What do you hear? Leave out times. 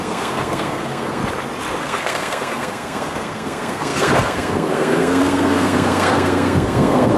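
Wind buffeting the microphone over choppy lake water, with a Sea-Doo personal watercraft's engine droning.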